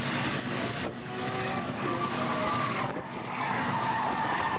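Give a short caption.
Drift cars sliding sideways through the corners, their engines revving up and down and their tyres squealing under wheelspin.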